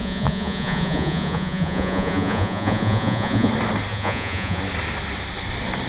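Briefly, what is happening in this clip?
Small go-kart engine running at a steady idle.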